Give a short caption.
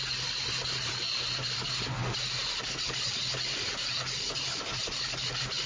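Handheld pneumatic grinder sanding down welded-up holes in a steel truck firewall, running with a steady high whine.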